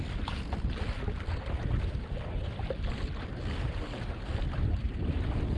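Wind rumbling on the microphone over the steady rush and splash of water along the hull of a plywood sailing kayak moving under sail through a light chop.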